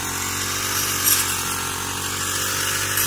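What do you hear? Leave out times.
Small petrol engine of a shoulder-slung brush cutter with a wheat-reaper attachment running steadily at cutting speed, its pitch wavering a little under load, with short crackles now and then as the blade cuts through standing wheat stalks.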